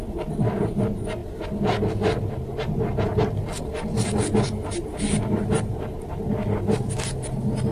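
Light, irregular clicks and taps of small miniature cooking utensils being handled, a few per second, over a low steady hum.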